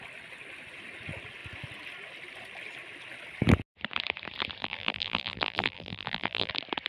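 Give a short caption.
Floodwater rushing and splashing through a breach in a gravel road, a dense, continuous crackling hiss.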